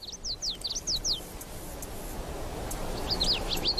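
A rapid run of short, high, falling chirps at the start, and a second run about three seconds in, over a steady background hiss.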